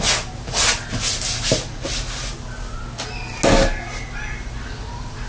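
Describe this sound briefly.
Ornaments handled while being dusted with a cloth on wooden cabinet shelves.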